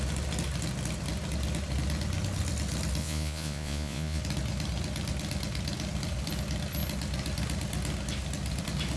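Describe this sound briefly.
Vehicle engine idling nearby, a steady low rumble with no revving.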